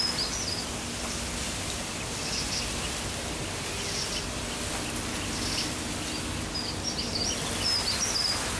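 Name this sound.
birds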